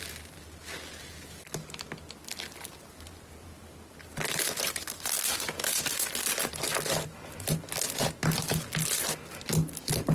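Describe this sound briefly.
Thick purple slime being squeezed, folded and stretched by hand, giving off a dense, irregular run of sticky crackles and pops.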